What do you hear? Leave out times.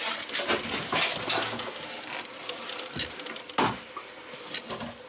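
Handling noise from fitting a bifold wardrobe door's top hinge-runner into its overhead track: rustling and scattered small plastic and metal clicks and knocks.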